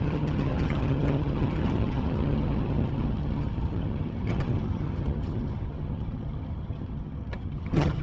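Rushing road noise while riding a bicycle, passing traffic and wind on the microphone, loudest at the start and slowly fading. A few sharp clicks sound about four and a half seconds in and near the end.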